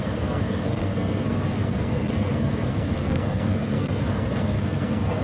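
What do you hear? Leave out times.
Indesit IDC8T3 condenser tumble dryer running mid-cycle: a steady hum of the drum motor and fan, with a few faint, irregular clicks.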